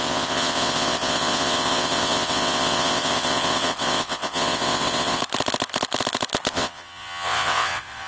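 A Smart Parts Shocker SFT paintball marker with a Virtue board fires a fast, continuous string of shots at well over ten a second, as set by uncapped PSP ramping mode. The string stops about 6.5 seconds in for a short pause with a different pitched sound, then firing resumes briefly near the end.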